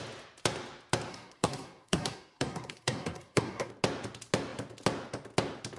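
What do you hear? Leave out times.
Hammer blows smashing the glass front of an iPhone 8 Plus, each strike a sharp crack with the crunch of shattering glass. A few spaced blows come first.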